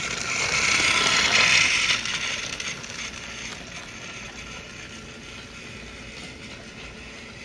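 Battery-powered Thomas & Friends TrackMaster toy train running along its plastic track, its small motor and gears whirring. It grows louder, is loudest about one and a half seconds in, then fades to a quieter steady run.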